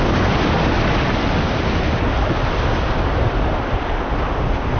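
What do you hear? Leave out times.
Whitewater rapids rushing loudly and steadily around a canoe running through them, with wind buffeting the microphone.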